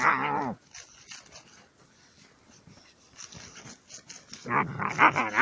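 Husky puppy giving two drawn-out, wavering play-vocalisations while wrestling another puppy in snow: one at the start and a longer one about four and a half seconds in.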